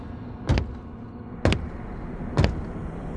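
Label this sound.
knocks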